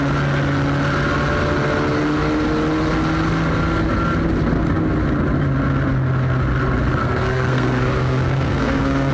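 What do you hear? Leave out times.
Sport compact race car's engine running hard under throttle, heard from inside the car.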